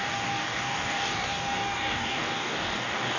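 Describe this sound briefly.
1952 American LaFrance fire engine running as it drives slowly across a parking lot toward the camera, a steady engine noise that grows slightly louder as it nears.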